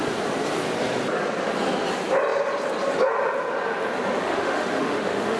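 Dogs barking a few times over the steady background noise of a large, busy indoor hall.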